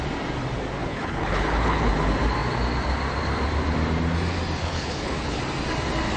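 Diesel engine of a Scania-chassis Marcopolo Paradiso 1200 G7 coach running at low speed as it manoeuvres, a steady low rumble that swells about one and a half seconds in and again near the end.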